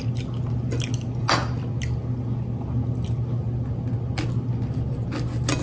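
A person chewing food with soft mouth sounds, and a knife and fork scraping and clicking on a ceramic plate while cutting a sausage. One sharp click about one and a half seconds in, over a steady low hum.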